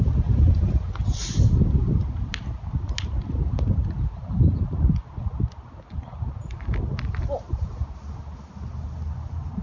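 A short hiss of gas escaping as the cap of a Diet Coke bottle is loosened, followed by a few sharp clicks and knocks of handling and a low rumble that dies away about halfway. A row of faint, evenly spaced cricket chirps runs underneath.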